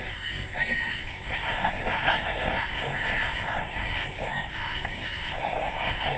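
A chorus of frogs croaking in a steady rhythm, about two calls a second, over irregular low thumps.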